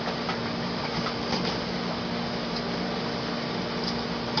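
Steady hiss of rain with a low hum underneath, and a few faint clicks and scrapes as the packing tape on a cardboard box is cut open.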